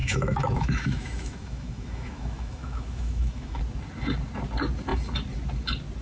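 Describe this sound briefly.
Close-miked chewing of a soft chocolate caramel cookie: quiet mouth clicks and smacks.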